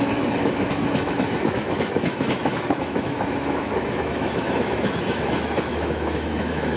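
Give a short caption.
Passenger coaches rolling past at speed, with a steady rumble and the clatter of wheels over rail joints.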